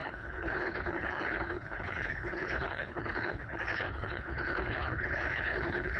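A chorus of repeated animal calls, short overlapping calls coming about twice a second.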